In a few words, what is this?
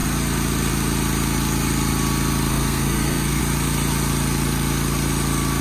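sawmill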